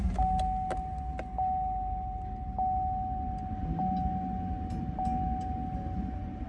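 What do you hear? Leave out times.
GMC Sierra 1500 pickup engine starting and flaring up before settling toward idle.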